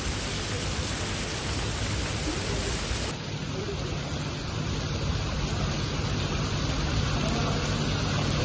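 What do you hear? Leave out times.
Heavy rain pouring steadily onto paving and a road, an even hiss.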